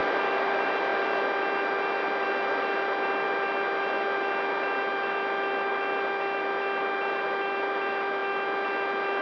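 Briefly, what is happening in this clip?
Electric motor and pusher propeller of a Multiplex FunJet Ultra 2 RC plane, heard from its onboard camera: a steady whine at one pitch over a hiss of rushing air.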